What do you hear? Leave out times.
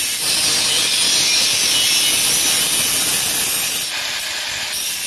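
Handheld angle grinder with a cutting disc slicing through the side of a perforated sheet-steel cable tray.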